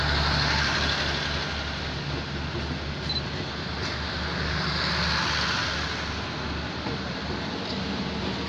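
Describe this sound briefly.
Passenger coaches of a Thai special express train rolling past along the platform.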